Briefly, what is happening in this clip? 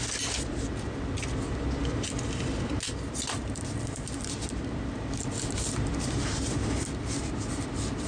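Clear adhesive tape pulled off a small handheld dispenser and pressed onto a cardboard box.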